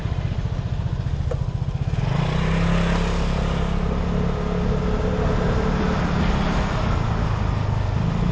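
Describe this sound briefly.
Vespa scooter on the move, its engine running under a heavy low rumble.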